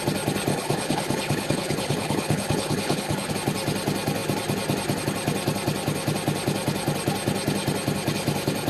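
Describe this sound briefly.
GIM8008 brushless gimbal motor driven by a VESCular6 controller with rapidly alternating +15 A and -15 A current commands, so the rotor is jerked back and forth.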